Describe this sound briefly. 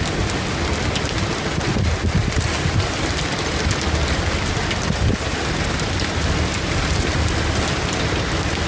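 Heavy rain falling and pattering on hard surfaces: a steady hiss dotted with fine drop ticks.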